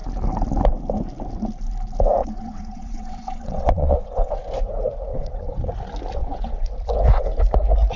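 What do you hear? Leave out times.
Stream water flowing and swirling around a person standing waist-deep, a continuous rushing wash with a low rumble and a few sharp clicks and knocks.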